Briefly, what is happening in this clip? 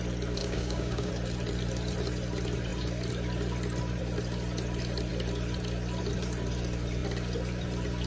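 Steady trickling water over a constant low hum from running aquarium equipment.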